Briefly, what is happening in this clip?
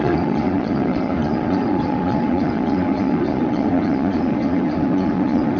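Pinacho L-1/165 centre lathe running without cutting, its empty three-jaw chuck spinning: a steady mechanical hum with two held tones and a light, fast, even ticking.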